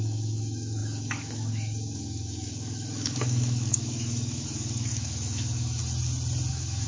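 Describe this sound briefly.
Battered chicken pakoras deep-frying in hot oil.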